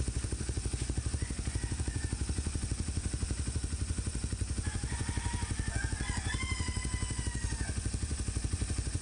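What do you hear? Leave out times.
Suzuki Raider 150's single-cylinder four-stroke engine idling steadily just after being started, with an even, rapid exhaust pulse. The engine is idling to circulate oil through a newly fitted 6-row oil cooler.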